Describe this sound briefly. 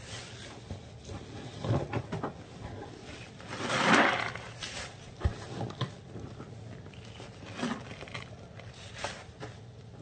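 Gloved hands squishing and pressing wet, foamy recycled paste, making irregular wet squelches and crackles with small clicks between them, a few of them louder.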